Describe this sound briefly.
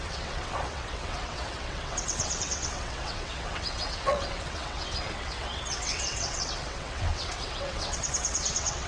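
Birds chirping.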